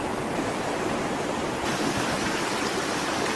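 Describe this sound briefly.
Shallow rocky stream rushing steadily over stones and small rapids.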